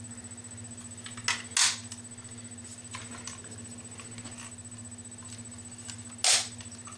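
Objects thrown at a running fan strike it with sharp cracks. A light click comes about a second in, a loud crack follows right after, and a second loud crack comes about six seconds in, all over a low steady hum.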